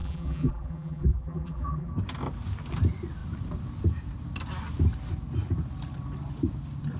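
Lake water slapping against a fishing boat's hull in irregular low thumps, roughly one a second, over a steady low rumble.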